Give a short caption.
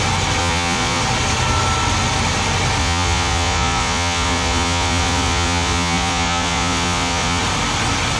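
Large band sawmill cutting lengthwise through a big mahogany log, a steady, unbroken noise of the blade and its drive.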